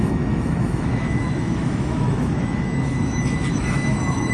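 Uetliberg line electric train running, a steady low rumble, with a faint high wheel squeal growing louder near the end.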